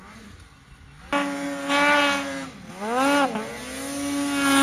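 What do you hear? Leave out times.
Snowmobile engines revving hard in deep snow.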